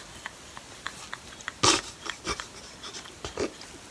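Silent, breathless laughter: a few sharp gasps and small mouth clicks, the loudest about two seconds in and again just before the end.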